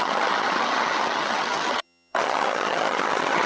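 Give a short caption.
Street traffic noise from passing cars.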